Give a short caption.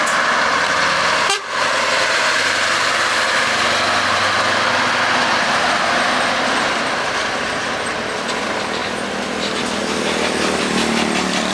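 Scania 164 580's V8 diesel engine running as the truck drives by.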